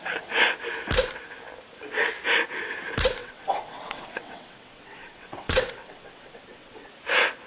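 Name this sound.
slap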